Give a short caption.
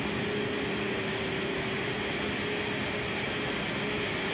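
Can-plant machinery and can conveyors running: a loud, steady industrial din with a constant hum.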